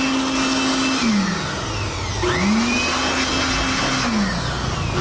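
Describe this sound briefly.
Handheld electric blower running with a steady high motor whine.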